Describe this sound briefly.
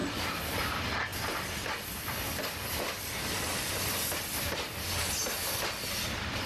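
Freight train of high-sided open wagons rolling past close by.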